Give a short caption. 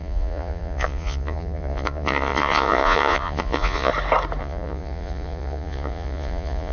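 Off-road 4x4 SUV engine running steadily at low revs.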